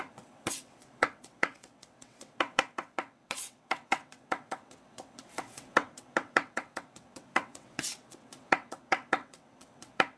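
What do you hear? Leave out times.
Kitchen knife chopping boiled okra finely on a paper-covered wooden cutting board: quick runs of sharp taps with short pauses between. The okra is being minced into a sticky paste.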